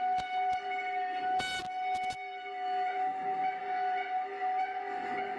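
Amplified bowed metal: a tall metal strip is bowed, giving a loud steady high drone with overtones. A few sharp clicks and a short scraping burst come about one and a half seconds in.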